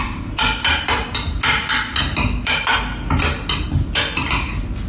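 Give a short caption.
Metal spoon clinking against a glass bowl while stirring and pressing a coarse salsa verde thickened with mashed boiled potato.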